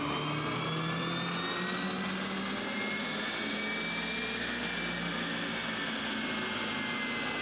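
Volkswagen Golf 7.5R's turbocharged 2.0-litre four-cylinder engine under full throttle on a roller dyno, revs climbing steadily for about five seconds and then easing off slowly. This is the stock, untuned baseline power run.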